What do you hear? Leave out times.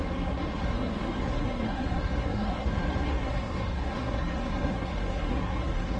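Motorcycle engine running steadily at highway speed, with wind noise on the handlebar-mounted microphone.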